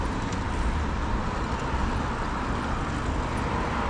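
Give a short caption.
Steady city road traffic noise, a continuous low rumble of motor vehicles on the street.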